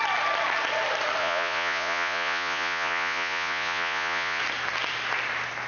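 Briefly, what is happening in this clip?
Audience applauding.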